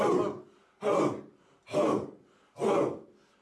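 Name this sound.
group shouting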